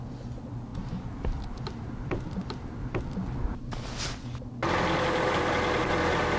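Polaris Ranger utility vehicle's engine idling with a steady low hum, with scattered clicks and knocks as people climb aboard. About four and a half seconds in, a sudden loud steady rushing noise starts and runs for about two seconds, then cuts off abruptly.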